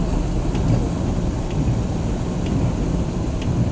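Heavy rain on a car heard from inside the cabin, a steady low rumble as the car drives through a flooded street, with scattered sharp ticks of drops hitting.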